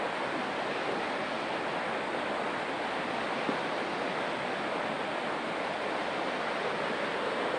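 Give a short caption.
Steady rush of flowing river water, an even noise that holds throughout.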